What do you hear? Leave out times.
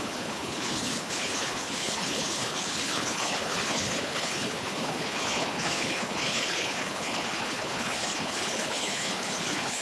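Air pump blowing air through a hose into the leg chambers of a vinyl inflatable wolf ride-on, a steady rushing hiss as the legs fill.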